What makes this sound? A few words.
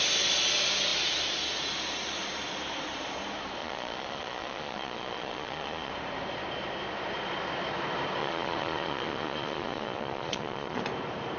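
air suspension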